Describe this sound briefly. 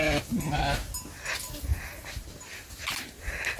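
Livestock bleating.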